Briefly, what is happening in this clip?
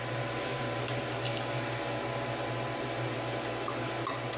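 A spatula scraping soft butter out of a tub into a stainless steel mixing bowl.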